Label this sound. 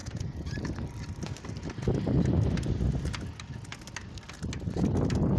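wind noise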